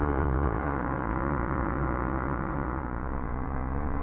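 Rotax 503 two-stroke twin engine of a Quad City Challenger II ultralight running steadily in flight, heard from inside the cockpit. It gets a little quieter about a second in and its pitch shifts slightly about three seconds in, as the plane slows on a gentle descent.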